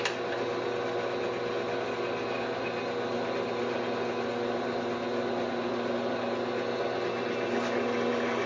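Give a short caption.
Bench drill press switched on and running steadily with a thin wire chucked in place of a bit, its motor giving an even hum.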